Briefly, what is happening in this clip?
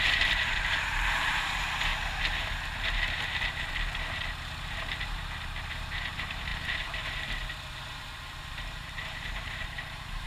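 Motorcycle engine running steadily while riding along a road, with wind noise over the microphone.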